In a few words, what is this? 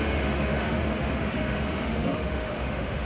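freight train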